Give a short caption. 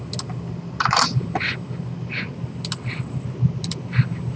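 Scattered, irregular clicks of a computer mouse and keyboard keys as CAD software is worked.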